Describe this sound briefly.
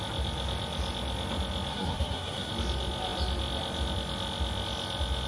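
Outdoor background noise: a fluctuating low rumble, like wind on the microphone, under a steady high-pitched hum, with no ball strikes.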